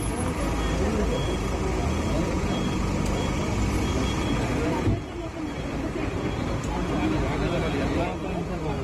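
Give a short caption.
Road traffic and idling vehicle engines with several people talking in the background.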